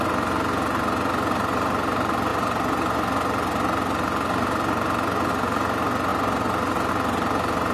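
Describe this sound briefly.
Super 8 film projector running: a steady mechanical whir and clatter that does not change with the picture.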